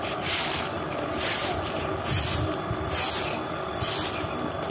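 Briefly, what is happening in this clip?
Broom of dried mustard stalks sweeping a dry earthen yard.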